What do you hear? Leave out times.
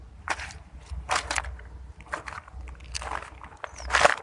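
Cats meowing.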